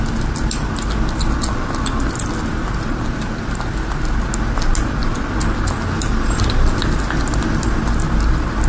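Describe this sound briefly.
British shorthair kitten eating pâté-style wet cat food from a glass dish: a fast, irregular stream of small wet clicks and smacks from its licking and chewing, over a faint low hum.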